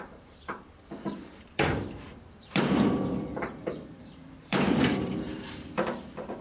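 Hammer striking a steel punch held against the rusted sheet-steel cab panel of a 1975 Daihatsu F10: a few light taps, then three hard blows about one and a half, two and a half and four and a half seconds in, the last two followed by a metallic ring.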